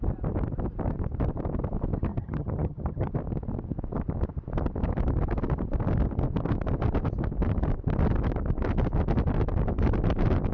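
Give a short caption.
Wind buffeting the microphone at the side window of a moving car, a loud, steady rush with constant flutter over the car's road noise.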